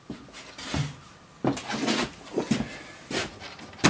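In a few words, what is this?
wooden drawer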